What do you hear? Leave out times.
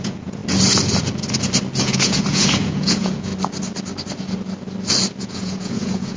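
Fingertips rubbing and pressing on the back of a sheet of paper, hand-burnishing it to take up a print: faint, scratchy paper rustles.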